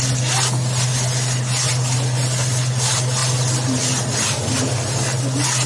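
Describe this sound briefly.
A plastic-bag-gloved hand kneading oily homemade playdough in a glass bowl.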